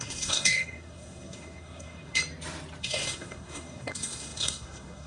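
Small glass bowls and dishes clinking on a glass tabletop as pani puri shells are dipped and handled: one short ringing clink just under a second in, then a few softer clicks and knocks.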